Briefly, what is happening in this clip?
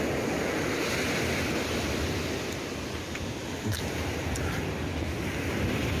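Surf breaking and washing up onto a sandy beach: a continuous rushing wash that swells and eases, with wind buffeting the microphone.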